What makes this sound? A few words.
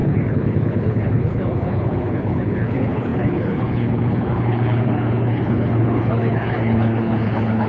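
engine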